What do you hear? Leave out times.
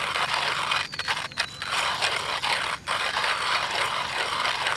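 Hand-cranked coffee grinder crushing beans.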